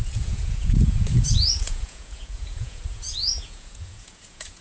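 A bird gives two short, rising chirps a couple of seconds apart, over a low rumble that fades after the first two seconds.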